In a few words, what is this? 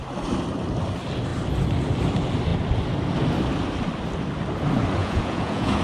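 ocean waves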